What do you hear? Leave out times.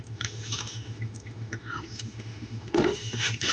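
Eating yogurt from a plastic cup with a metal spoon: irregular light clicks and scrapes of the spoon against the cup, mixed with close mouth sounds of eating.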